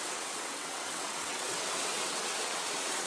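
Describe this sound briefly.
Steady rushing hiss of sea water churning along the hull of a cruise ship under way.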